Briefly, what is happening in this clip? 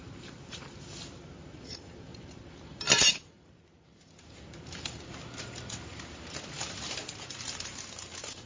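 Dry grass, leaves and loose debris rustling and crunching as they are pulled up and shifted by hand, with scattered knocks and clatter of loose objects being moved.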